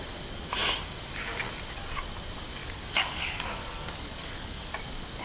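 A man sniffing the air through his nose a few times, smelling cows. A faint steady high-pitched hum sits behind it.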